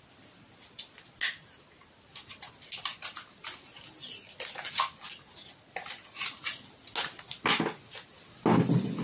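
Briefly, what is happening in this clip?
Hands handling thin wires and a roll of electrical tape: scattered small clicks and rustles.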